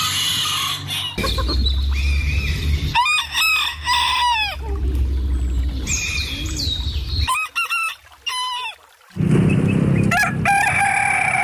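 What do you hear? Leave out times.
Several roosters crowing one after another, each a separate cock-a-doodle-doo call from a different bird. The sound changes abruptly between crows.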